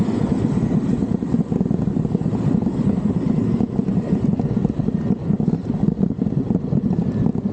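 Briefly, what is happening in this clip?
Steady wind rumble on an action camera's microphone while cycling on a city road, mixed with road noise.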